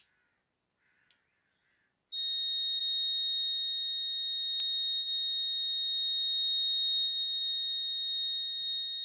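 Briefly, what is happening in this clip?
Piezo buzzer of a home-made flame-sensor fire alarm sounding one steady, shrill high-pitched tone.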